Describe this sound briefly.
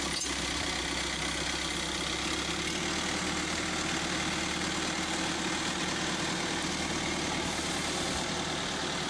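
Caterpillar 420E backhoe loader's diesel engine running steadily under load as it carries the front of a pickup on its loader arms.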